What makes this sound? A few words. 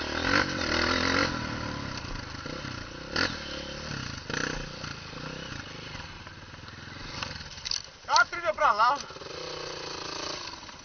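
dirt bike engine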